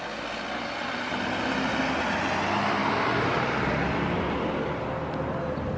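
Airbus A330-300 jet engines at takeoff thrust during the takeoff roll: a steady jet noise that swells over the first few seconds and then holds, with a steady whine coming in near the end.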